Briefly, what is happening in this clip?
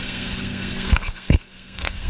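Wake boat engine running steadily and the wake rushing and spraying beside a wakesurf board.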